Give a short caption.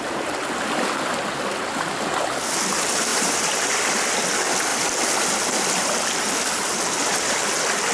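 Flood-swollen river rushing steadily through a concrete channel, fast brown water churning at high flow.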